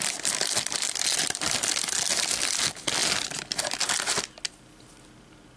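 Clear plastic bag crinkling and rustling as it is handled and opened to take cables out. It stops about four and a half seconds in.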